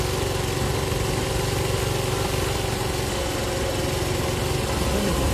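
Motorcycle engine running steadily at a low, even speed while riding.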